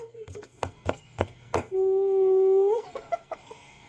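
Scattered sharp taps and slaps, with a voice holding one steady sung note for about a second, about two seconds in.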